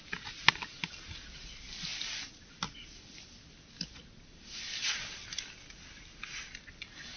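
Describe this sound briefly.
Camping kit being handled.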